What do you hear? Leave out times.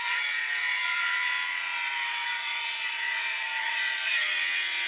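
Electric angle grinder with a cut-off disc cutting through rectangular steel tube: a loud, steady motor whine whose pitch dips and recovers several times as the disc is pressed into the metal.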